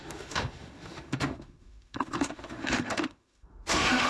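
Short clicks and knocks of tools and parts being handled. About four seconds in, a starter begins cranking the 1967 Cadillac's 429 V8 steadily for a compression test on the misfiring number 7 cylinder.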